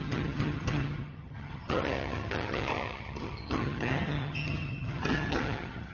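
Squash rally: a string of sharp knocks as rackets strike the ball and the ball smacks the walls and floor, echoing around the enclosed court, with a few short sneaker squeaks on the wooden floor about three and a half to four and a half seconds in.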